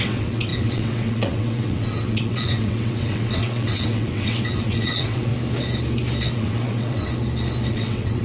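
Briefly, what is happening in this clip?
Hands working through long wig hair, with light irregular clinks and ticks from the bracelet and rings over a steady low hum.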